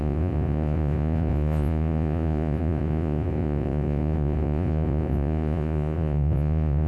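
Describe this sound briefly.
Inside a semi-trailer truck's cab on the move: steady engine drone and road rumble.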